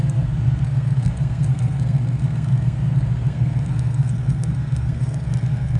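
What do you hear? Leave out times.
A steady low machine hum from the automatic skewer-rotating charcoal grill and its ventilation.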